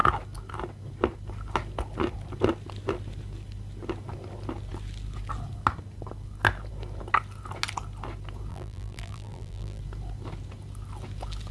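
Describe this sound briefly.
Creamy Bashkir edible clay bitten and chewed close to the microphone: sharp crunches and crackles at an uneven pace.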